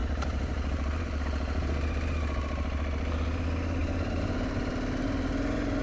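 Aprilia Tuareg 660's parallel-twin engine running just after starting, as the bike pulls away at low speed; its pitch rises gently over the last couple of seconds.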